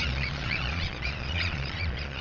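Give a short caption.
Dense, continuous chorus of calls from a large flock of seabirds, over a low rumble of wind on the microphone.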